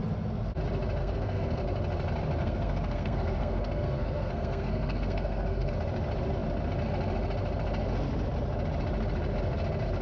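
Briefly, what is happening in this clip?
Komatsu D39 crawler dozer's diesel engine running steadily under way, heard loud from the open operator's seat.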